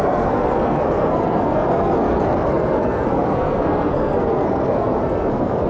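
Arctic coastal wind blowing hard: a steady, low rushing noise that eases slightly near the end.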